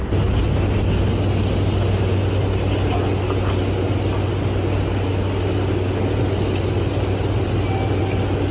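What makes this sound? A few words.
train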